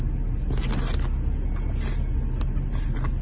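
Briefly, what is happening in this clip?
Steady low rumble of a car cabin on the move, with a few brief rustles.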